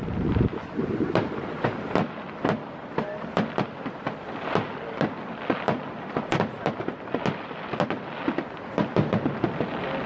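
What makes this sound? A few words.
fireworks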